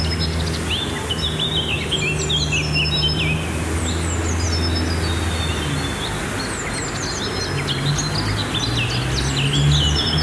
Marienburgpark, Parkstraße, Monheim am Rhein, Deutschland - Marienburgpark, Frühling in den Wiesen
Aufnahme in den Wiesen des Marienburgparks an einem sonnigen, leicht windigem Tag im Frühling 22
soundmap nrw:
social ambiences, topographic field recordings